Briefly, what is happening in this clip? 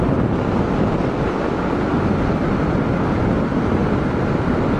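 Steady wind rush buffeting the microphone of a Yamaha YB125SP motorcycle cruising along at road speed, with the bike's small single-cylinder engine running underneath.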